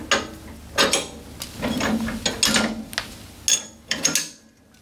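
Metal clicks and clanks from the pull bar and hitch bail of a Farmall Cub's fast hitch being worked by hand, as the pull bar is shifted over to another hole. About ten sharp knocks, some in quick pairs, then the noise stops short near the end.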